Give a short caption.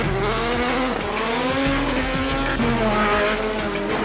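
Hyundai Veloster rallycross car's turbocharged four-cylinder engine revving up and down over and over as it is driven hard.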